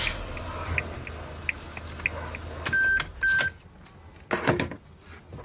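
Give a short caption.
Clicks, taps and rattles of hand tools working on a car's plastic steering column cover: a screwdriver undoing its screws and a plastic pry tool levering the trim apart.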